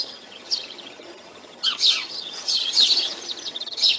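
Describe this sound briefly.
House sparrows chirping.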